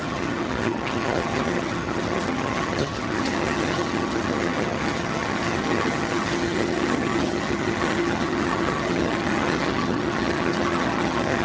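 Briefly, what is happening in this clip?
Zecca–Righi funicular car running through a rail tunnel.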